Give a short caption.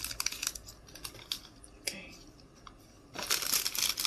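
Clear plastic wrapper of a trading-card pack crinkling and tearing as it is pulled open and the cards are slid out, in bursts with quieter gaps.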